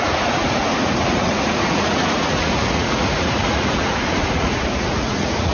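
Steady, even rushing wash of ocean surf.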